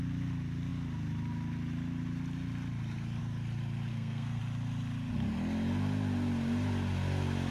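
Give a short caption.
Side-by-side UTV engine revving up and down as the machine spins donuts through deep mud, its pitch rising and falling over and over, with tyre and mud-spray noise on top.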